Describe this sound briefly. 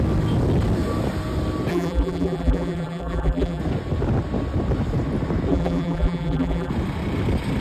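Loud, steady low rumble of wind buffeting the microphone mixed with traffic passing on a road bridge.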